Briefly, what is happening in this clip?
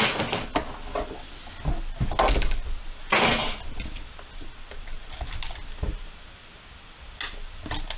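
A cardboard trading-card box being handled and opened: irregular knocks and clicks of the box on the table, with several longer scraping, sliding strokes as the outer sleeve comes off.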